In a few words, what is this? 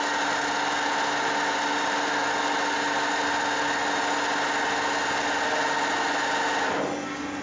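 gear hobbing machine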